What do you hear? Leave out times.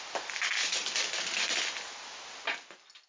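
Steel shop crane (engine hoist) being wheeled across a plywood floor: casters rolling and rattling, with clanks and scrapes from its frame, in several loud spells.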